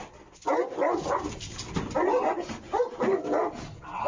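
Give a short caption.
Serbian defense dog barking at a bite sleeve, in fast runs of loud barks with short breaks, the barking of a guard dog provoked in protection work.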